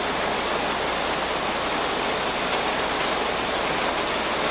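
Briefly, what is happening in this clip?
Steady, even hiss of background recording noise.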